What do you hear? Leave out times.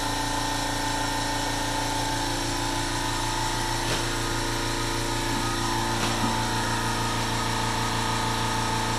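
Makita MAC210Q quiet-series 2-gallon air compressor running steadily as it fills its tank: a low, even hum with several steady tones, like an old refrigerator.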